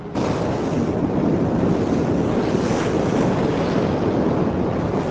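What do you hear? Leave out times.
Wind buffeting the microphone over rushing water.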